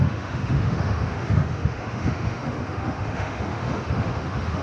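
Small sea waves breaking and washing over shoreline rocks, with wind buffeting the microphone in a steady low rumble.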